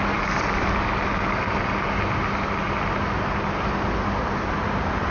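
Steady background room tone: a constant low rumble with a faint steady hum underneath.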